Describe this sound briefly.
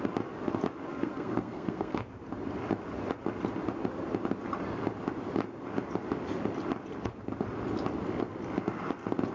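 Fireworks going off in a dense, unbroken stream of pops and crackles that overlap one another without a pause.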